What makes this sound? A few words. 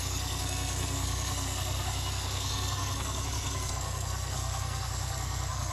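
car engine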